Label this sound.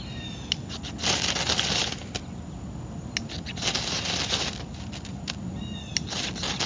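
ferro rod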